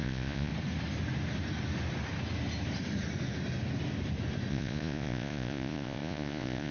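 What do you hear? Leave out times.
Mixed freight cars of a Norfolk Southern manifest train rolling steadily past: a loud, even rumble of steel wheels on rail.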